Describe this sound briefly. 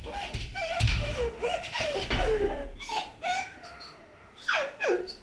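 Miniature dachshund puppy whining and yelping over and over, each cry sliding down in pitch: crying to be let out the door.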